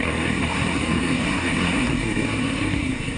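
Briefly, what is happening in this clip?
Dirt bike engine.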